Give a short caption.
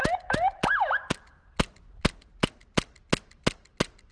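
Glock 17 gas blowback airsoft pistol fired repeatedly.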